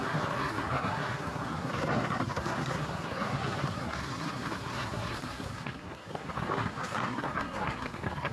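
Wind buffeting the microphone over the steady rush of water along the hull of a ferry under way. About two-thirds of the way through, this gives way to the duller noise inside the ferry's passenger cabin, with irregular knocks.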